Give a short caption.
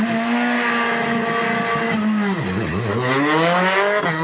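Rally car engine revved up hard from idle and held at high revs.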